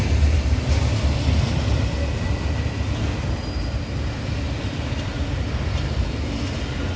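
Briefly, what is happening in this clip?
Double-stack intermodal freight cars rolling past on the rails.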